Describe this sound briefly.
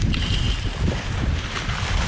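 Wind buffeting the microphone, with dry cattail stalks and grass brushing and crackling against it as it pushes through the reeds.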